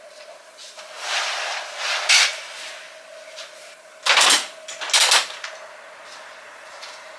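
Curtains being drawn open by hand: fabric swishing and the runners sliding along the rail. A longer swish comes first, then two short, louder pulls about a second apart.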